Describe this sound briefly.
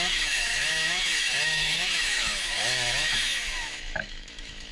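Petrol chainsaw revved up and down over and over while cutting through brush and small branches, its engine pitch climbing under throttle and falling back in short dips toward idle between cuts.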